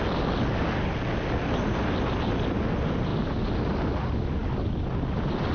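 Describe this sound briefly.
A vehicle running steadily, with a loud, even rushing noise and no breaks or changes.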